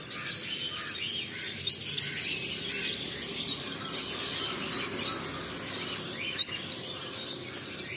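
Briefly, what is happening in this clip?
A cage of Bengalese finches chirping: many short, high calls overlapping.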